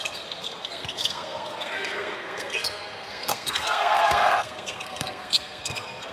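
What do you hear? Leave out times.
Basketball bouncing on a hardwood court during play, with repeated sharp knocks and short squeaks from sneakers.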